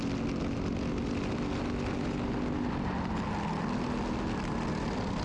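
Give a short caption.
Briggs & Stratton LO206 single-cylinder four-stroke kart engine running at racing speed, heard from on board the kart.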